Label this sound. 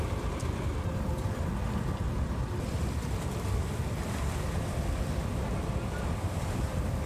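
boat engine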